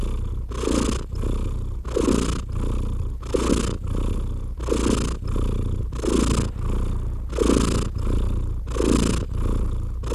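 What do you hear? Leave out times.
Domestic cat purring steadily, in an even rhythm of pulses that follows its breathing in and out.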